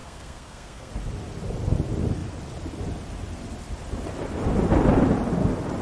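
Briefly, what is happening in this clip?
Thunderstorm.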